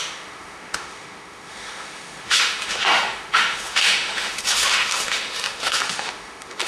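Cloth rustling and fumbling as hands search through clothing and jeans pockets close by, a run of scrapes and rustles starting about two and a half seconds in, after a few faint clicks.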